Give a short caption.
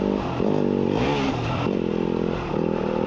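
Off-road motorcycle engine running under way, its revs rising and falling over and over as the throttle is worked, with occasional clattering knocks.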